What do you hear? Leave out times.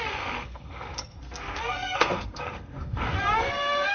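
Keys jangling and clicking at the cab door lock of a JCB 3DX backhoe loader.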